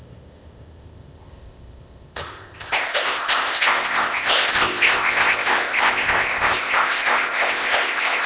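The last piano chord dies away faintly, then about two and a half seconds in an audience starts applauding and keeps clapping steadily at full strength.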